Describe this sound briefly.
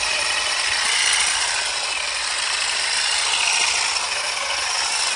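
GeoTech Olive Picker 400 EVO battery-powered olive harvester running steadily, its two red comb heads beating rapidly and clattering through olive branches and leaves to shake the olives down.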